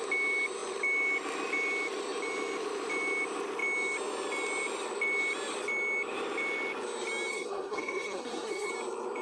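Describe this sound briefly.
RC articulated dump truck's sound module: a simulated diesel engine running steadily.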